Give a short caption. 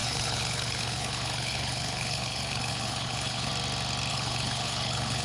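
Small gasoline engine of an AGT LRT23 mini tracked skid steer loader running steadily.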